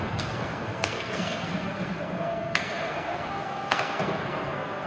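Ice hockey play in a rink: about four sharp clacks of stick on puck, over a steady hiss of skates on the ice and the arena's background noise.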